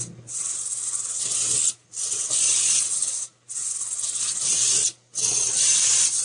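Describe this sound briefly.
Cheap blue micro RC servo running in repeated sweeps.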